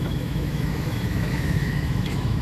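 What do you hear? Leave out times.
Engine idling close by with a steady low throb, over street traffic.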